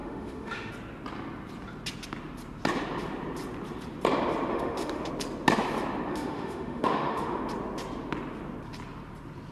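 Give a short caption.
Tennis ball hit back and forth in a rally.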